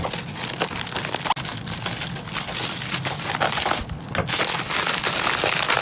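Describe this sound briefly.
Plastic packaging crinkling and rustling as small plastic bags and bubble wrap are handled.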